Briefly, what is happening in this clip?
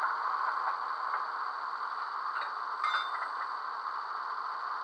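The ZIMO sound decoder's recorded diesel engine sound in a Piko H0 BR 106 model locomotive, running steadily through the model's small speaker.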